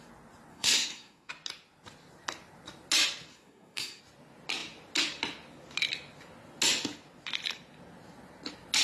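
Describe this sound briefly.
Plastic draughts pieces tapping and clicking on a wooden board as they are moved and set down quickly. The clicks are sharp and irregular, sometimes two or three in quick succession.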